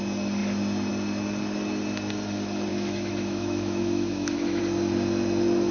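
A motor engine running at a steady speed, a constant low hum that does not rise or fall.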